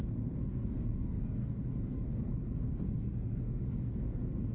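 Airliner cabin noise: the steady low rumble of the engines and airflow heard from inside the passenger cabin.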